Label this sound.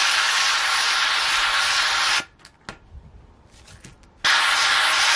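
steam cleaner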